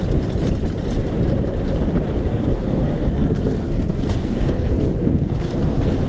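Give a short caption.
Wind buffeting a helmet-mounted camera and a mountain bike rattling down a rocky trail at speed.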